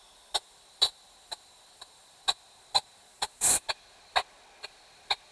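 P-SB7 spirit box sweeping through radio frequencies, played through a small external speaker as faint short clicks of static, about two a second at uneven spacing, with one slightly longer burst a little past halfway.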